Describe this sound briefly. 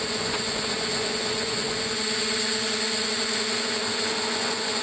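Bambucopter Bluebird tricopter's three electric motors and propellers whining steadily in flight, heard from on board, with air rushing past the camera.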